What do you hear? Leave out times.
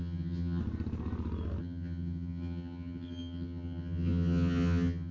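Motorcycle engine of a motorcycle-sidecar tricycle running close by, a steady low drone throughout.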